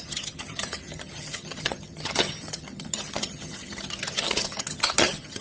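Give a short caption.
Plastic courier mailer bag crinkling in quick, irregular crackles as it is held down and slit open with a knife.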